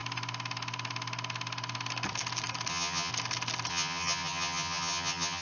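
A small motor running steadily with a low hum and a fast, even clatter that grows a little sharper partway through and cuts off suddenly at the end.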